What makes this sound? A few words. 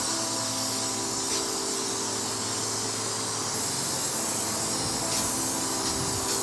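spray can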